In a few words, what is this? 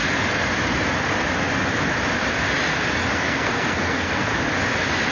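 spray gun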